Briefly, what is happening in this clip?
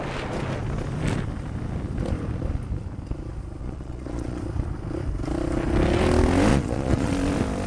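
Motocross bike engine heard up close from on board while riding a dirt track, revving up and falling back again and again as the rider opens and closes the throttle.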